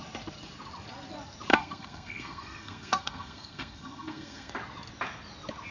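Birds calling and chirping in short, repeated calls, with a few sharp clicks or knocks scattered among them.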